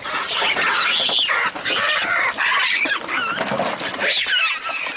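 A troop of baboons calling at once: many high, wavering screams overlapping as they mob a car for food.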